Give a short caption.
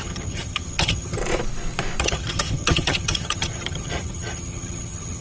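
Irregular clicking of computer keyboard keys as Blender shortcuts are pressed to scale and move a model, over a low steady hum.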